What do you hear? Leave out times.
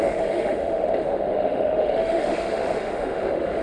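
1/10-scale HG-P411 RC crawler's 540-size electric motor and geared drivetrain whining steadily as the truck crawls through mud.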